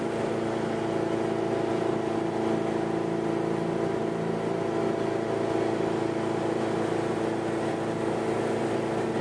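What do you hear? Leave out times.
Tow boat's engine running at a steady cruising speed, a constant drone with no change in pitch, over the rush of water and wind.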